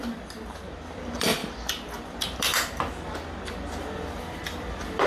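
Stainless steel ladle clinking against a metal pot and bowl while soup is ladled out: about five sharp metallic clinks, the loudest about one and a half seconds in and near the end.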